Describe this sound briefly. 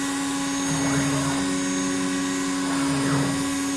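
CNC router spindle motor running with a steady, constant-pitch whine.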